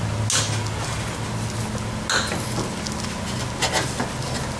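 A ball-end Allen wrench clicking against metal as it is fitted to the transmission's oil level plug: two sharp clicks about two seconds apart, then a few lighter ticks, over a low steady hum.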